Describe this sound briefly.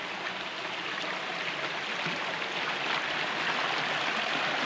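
Rocky mountain creek rushing and splashing over boulders.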